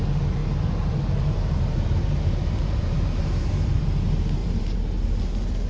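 Ford 6.7-litre Power Stroke V8 turbo-diesel idling, a steady low rumble heard from inside the truck's cab.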